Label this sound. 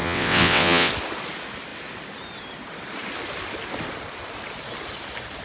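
ocean waves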